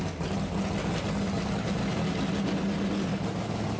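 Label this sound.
car engine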